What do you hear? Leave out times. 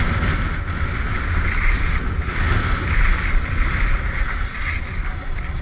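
Wind buffeting the microphone of a skier's camera during a fast descent, a steady low rumble, with the continuous hiss and scrape of skis running over snow.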